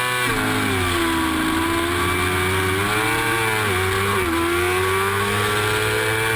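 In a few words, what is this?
motorcycle engine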